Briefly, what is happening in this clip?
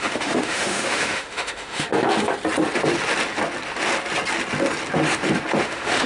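Cardboard box flaps and a plastic wrapping bag being handled: irregular rustling and crinkling, with a few sharp cardboard knocks.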